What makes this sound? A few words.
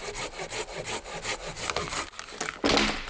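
handsaw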